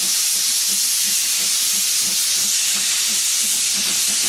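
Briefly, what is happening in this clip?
Steam hissing steadily from the standing steam locomotives, LMS Black 5 45407 and BR Standard 4 76079.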